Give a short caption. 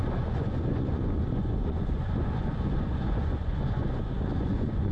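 Wind rushing over the camera's microphone as a road bike rides along at speed, a steady loud rumble, with now and then a faint tick.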